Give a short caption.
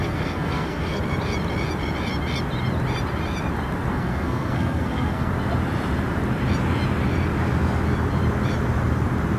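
Boeing 777-300ER's GE90 turbofan engines on landing.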